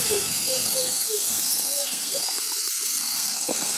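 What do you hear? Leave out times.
A 15-inch-gauge steam locomotive approaching slowly with a steady hiss of steam.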